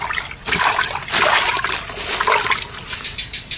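Footsteps rustling and crackling through dry leaf litter for about two seconds, over a steady high drone of forest insects.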